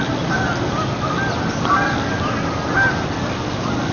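Short animal calls repeated about every half second to second, each a brief pitched note, over faint outdoor background noise.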